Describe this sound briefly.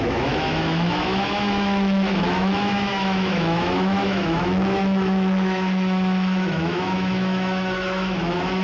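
A small engine revving hard and held at high speed, dropping back and revving up again a few times, loudest through the long held stretches.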